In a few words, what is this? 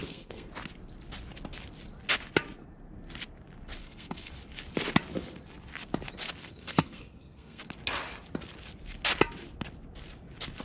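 tennis ball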